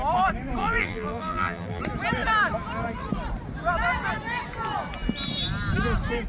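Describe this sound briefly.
Voices calling and shouting across a soccer pitch during a match.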